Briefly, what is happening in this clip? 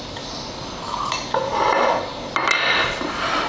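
A knife cutting set jelly in a glass dish.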